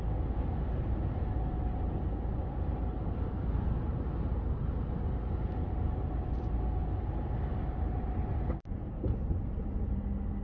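Steady engine and road noise inside a truck cab while driving. It breaks off for an instant near the end and comes back with a steadier low engine hum.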